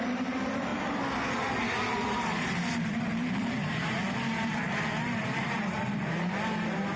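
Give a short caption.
Several speedway race cars running at high revs around a dirt oval, a continuous loud engine drone whose pitch wavers up and down as they circle the track.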